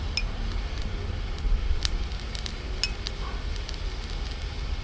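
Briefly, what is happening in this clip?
Scattered light clinks and taps of metal cutlery against dishes, a few ringing briefly, over a steady low rumble.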